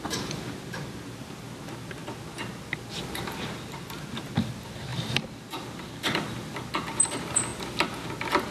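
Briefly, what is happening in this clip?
Irregular small clicks, taps and rattles from wires with crimped spade connectors being fitted onto a power supply's screw terminals and a screwdriver working the terminal screws, with a few louder clicks.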